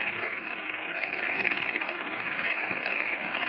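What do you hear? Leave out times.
A steady, fast mechanical clatter with little low end.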